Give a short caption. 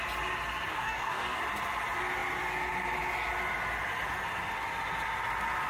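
Model steam locomotive running along its track: a steady whir of its electric motor and wheels on the rails.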